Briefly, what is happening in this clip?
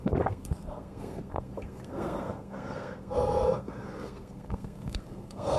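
A person gulping beer down in one go, close to the microphone.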